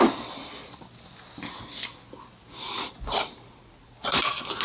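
Tools being handled in a tool bag: a few faint knocks and rustles, then near the end a quick cluster of sharper clicks and rattles as a long flathead screwdriver is drawn out of its pocket.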